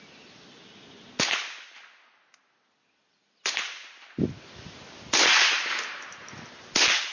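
Ruger 10/22 semi-automatic .22 LR rifle firing single aimed shots, four sharp cracks spaced about one and a half to two seconds apart, each followed by a short fading echo.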